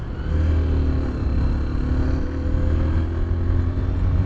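Honda motorcycle engine running as the bike rides along, with a steady low wind rumble on a helmet-mounted microphone.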